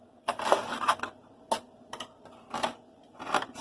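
A metal knife scraping and knocking against a disposable aluminium foil pan in a series of short strokes, as hot dogs and sausages stuck to the foil are pried loose and rolled over.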